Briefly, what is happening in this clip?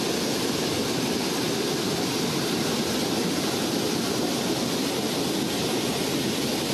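A river in flood rushing in heavy rapids: a loud, steady roar of turbulent, silt-laden floodwater pouring over rocks and a drop.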